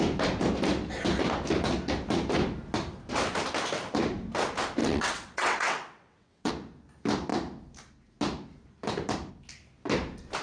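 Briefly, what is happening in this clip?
A group doing body percussion in rhythm: many hand claps and thumps in a dense, interlocking pattern.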